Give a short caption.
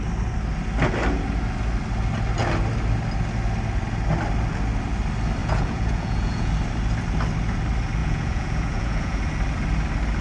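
Diesel engines of heavy earthmoving machinery running steadily.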